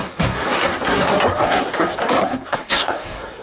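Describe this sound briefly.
Cardboard rustling and scraping, with a cord rubbing and pulling against it, in irregular bursts and small knocks as cardboard is lashed around a stainless steel sink.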